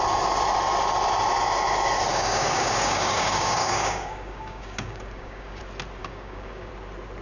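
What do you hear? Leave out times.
A handheld hair dryer blows air over wet epoxy resin.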